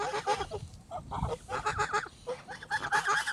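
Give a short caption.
Aylesbury ducks quacking loudly and repeatedly, in runs of rapid calls with short pauses.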